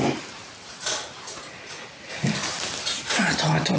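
A woman's voice, quiet and murmured, words indistinct, mostly in the second half.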